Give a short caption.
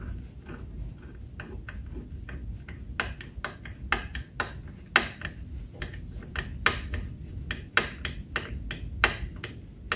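Light, irregular metal clicks and taps of a hand screwdriver turning the ignition coil's mounting screws on a Stihl MS 461 chainsaw.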